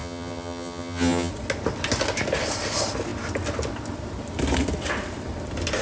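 Soft, light taps and pats of boiled potato sticks being set down by hand on paper towels over a cutting board, coming in two spells of quick little clicks and thuds.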